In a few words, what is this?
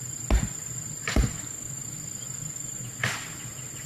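hand tool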